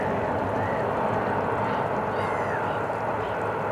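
Steady running noise of the steam locomotive Tornado, a Peppercorn A1 Pacific, and its train across the water. A bird calls once, briefly, about two and a half seconds in.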